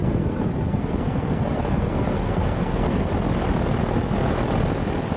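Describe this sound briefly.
Carrier TECH2000 2-ton air-conditioner condensing unit with a Copeland scroll compressor, running in cooling mode: a steady rush of air from its outdoor fan, heard close over the top discharge grille.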